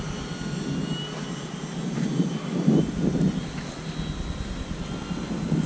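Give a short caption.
Electric RC model warplanes, an FMS F4U Corsair with a brushless motor and an E-flite P-47, flying at a distance. Their motors and propellers give a thin high whine that comes and goes in short stretches as the planes manoeuvre.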